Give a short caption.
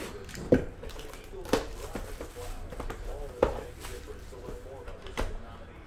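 A cardboard trading-card hobby box being handled and its foil card packs opened.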